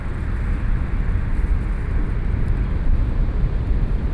馬卡巴嗨公園, Taitung City - Evening sea
In the sea embankment, Sound of the waves, Dogs barking, Traffic Sound Binaural recordings, Zoom H4n+ Soundman OKM II
Taitung County, Taiwan, January 2014